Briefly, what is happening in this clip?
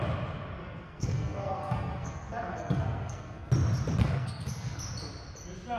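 Basketball bouncing on a hardwood gym floor with sneakers squeaking and players calling out, all echoing in a large hall.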